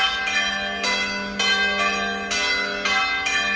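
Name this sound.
church bell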